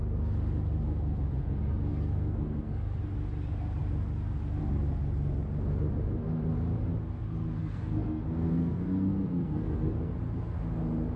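Sea-Doo GTI 130 jet ski's engine running under way, its pitch stepping up and down several times as the throttle changes, over the rush of water off the hull.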